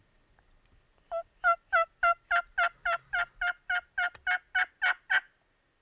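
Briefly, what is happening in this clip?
Turkey yelping.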